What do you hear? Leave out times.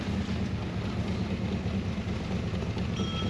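Engines of American show cars running as the cars drive out, a steady low sound throughout.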